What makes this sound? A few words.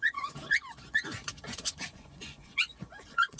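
dog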